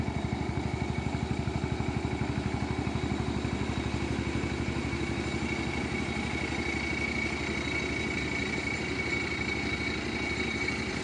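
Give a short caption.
Single-cylinder diesel engine of a homemade grass-cutting machine running steadily with a fast, even beat. It drives a belt-driven rotary mower deck through grass, and a steady high whine sits over the engine.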